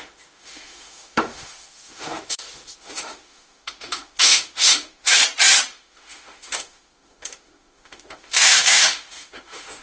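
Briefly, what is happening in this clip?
Rubbing and scraping of a flexible-shaft drain-cleaning machine and its cable drum being handled and set down on a tiled floor: a series of short rasping scrapes.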